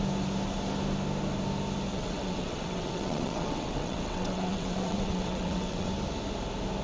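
Steady mechanical hum of milking-parlour machinery with a constant low drone, from the milking system running while cows are milked.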